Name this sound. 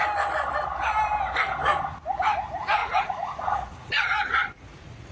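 dog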